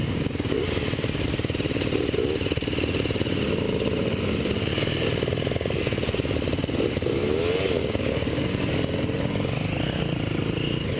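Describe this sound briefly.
Enduro dirt bike engines running on a rough trail, the nearest one loudest, with their pitch rising and falling repeatedly as the riders blip the throttle on and off at walking pace in a queue.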